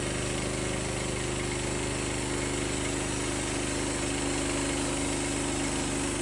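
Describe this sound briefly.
Wood-Mizer LX55 portable bandsaw mill running at full throttle with a steady hiss as its band blade cuts through a pine log.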